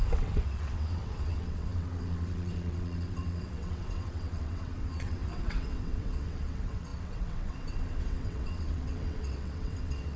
Espace culturel Assens, um das Haus
rund um das Espace culturel in Assens, ländliche Idylle mit Unterbrüchen